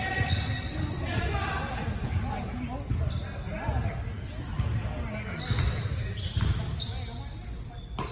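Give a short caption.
A basketball bouncing on a hardwood gym floor during play, mixed with players' shouting voices, all echoing in a large gym.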